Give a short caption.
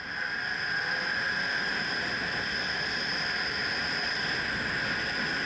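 Motorcycle riding at steady speed, heard through a helmet-mounted action camera: wind rushing over the microphone with a steady high whistling tone, and the engine running underneath.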